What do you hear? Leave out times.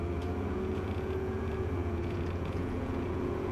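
A bus's engine and drive heard from the driver's cab.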